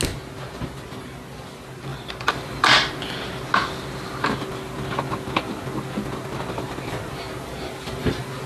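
Scattered small clicks and taps of a screw being driven in by hand with a hand tool during chair assembly, the sharpest about two and a half seconds in, over a faint steady hum.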